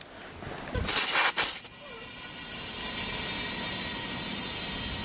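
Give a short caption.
Air hose chuck on a flat car tyre's valve stem: two short loud blasts of air.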